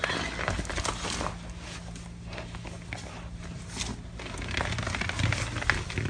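Scratchy rustling and irregular clicks of a hard plastic ball being gripped in a hand and mouthed by an Akita puppy, getting louder near the end.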